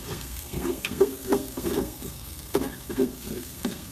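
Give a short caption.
Sliced onions and garlic frying in oil in an aluminium pot, sizzling steadily while a wooden spatula stirs them with irregular scraping strokes against the pot.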